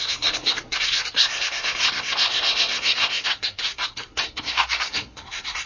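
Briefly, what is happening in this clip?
Paper being rubbed with quick, scratchy back-and-forth strokes by hand. It starts faintly.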